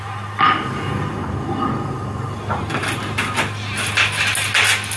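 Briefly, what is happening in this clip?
A low steady hum.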